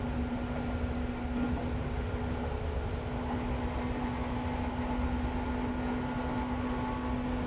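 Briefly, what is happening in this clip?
Seibu 2000 series electric train set 2057F running at speed.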